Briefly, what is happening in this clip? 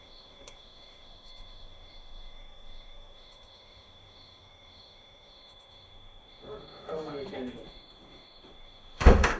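Crickets chirping steadily.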